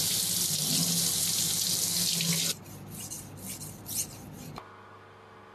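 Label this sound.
water tap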